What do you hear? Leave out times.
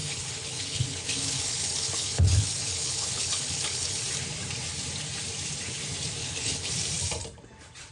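Kitchen sink tap running while hands are washed under it.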